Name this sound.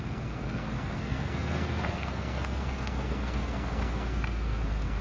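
car engine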